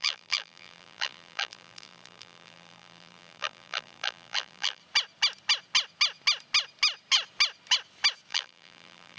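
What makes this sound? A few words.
birds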